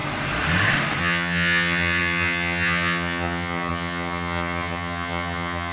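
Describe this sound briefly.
Off-road 4x4 engine revving as the vehicle climbs a steep dirt slope.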